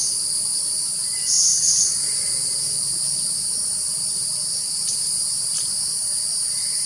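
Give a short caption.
Steady, high-pitched insect chorus droning without a break.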